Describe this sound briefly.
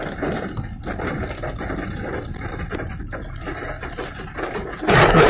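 Heavy rain on a moving car, heard from inside the cabin together with engine and road noise.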